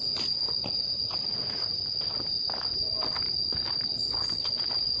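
A steady high-pitched insect drone, one unbroken tone, with scattered footsteps and rustling clicks over it.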